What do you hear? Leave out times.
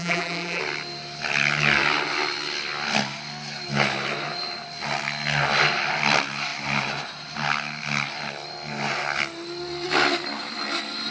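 Electric Align T-Rex 700E Pro DFC RC helicopter in flight.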